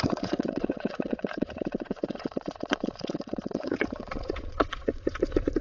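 Underwater sound picked up by an action camera in its housing: a dense, irregular run of bubbly pops and clicks. A low rumble of moving water comes in over the last couple of seconds.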